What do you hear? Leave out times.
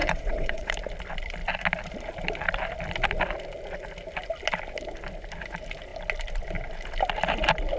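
Underwater sound heard through a camera's waterproof housing on a coral reef: steady water noise with frequent sharp clicks and crackles.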